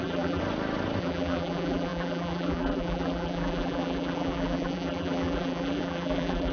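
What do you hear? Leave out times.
Predator 212cc single-cylinder four-stroke engine on a motorized bicycle running steadily under load at cruising speed.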